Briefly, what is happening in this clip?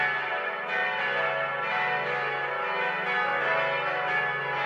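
Eight church bells of an abbey peal ringing together, tuned F-sharp, A, C-sharp, E, F-sharp, G-sharp, A and B, their strikes overlapping continuously in a dense, unbroken peal.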